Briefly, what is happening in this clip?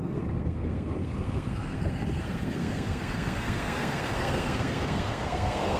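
Road traffic.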